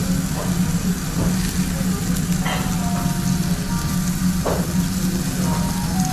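Meat sizzling on a gas-fired tabletop yakiniku grill: a steady frying hiss over a constant low hum, with a few light clicks.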